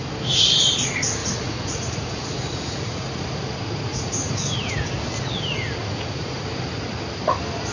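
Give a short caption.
Outdoor insect chorus: a steady high-pitched drone.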